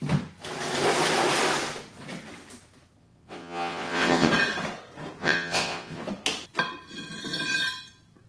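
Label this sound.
scrap metal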